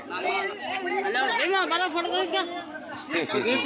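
People talking, several voices in ongoing chatter.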